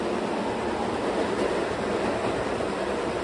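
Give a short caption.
Bombardier R143 subway car in motion.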